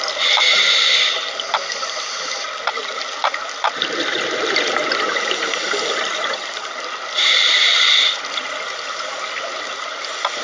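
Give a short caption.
Scuba regulator breathing heard underwater.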